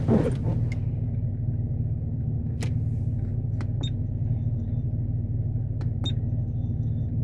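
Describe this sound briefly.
Steady low rumble of a car running, heard from inside the cabin.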